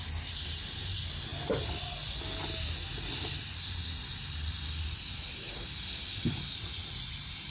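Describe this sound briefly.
Water spraying from a garden hose.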